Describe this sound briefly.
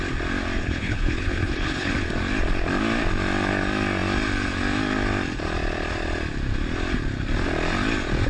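Dirt bike engine running hard, its revs rising and falling continuously as the bike is ridden over a rough, rutted dirt track.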